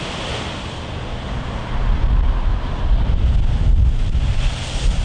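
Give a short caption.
Rough sea surf breaking and washing up the beach.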